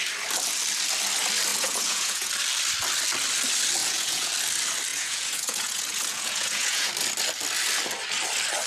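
Two Hot Wheels die-cast cars rolling at speed down a gravity race track: a steady, loud hiss of small wheels on the track, with scattered clicks.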